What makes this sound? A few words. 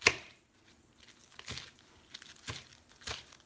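knife chopping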